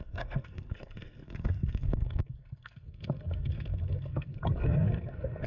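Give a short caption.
Water sloshing and gurgling, in uneven swells, with many scattered sharp clicks and knocks.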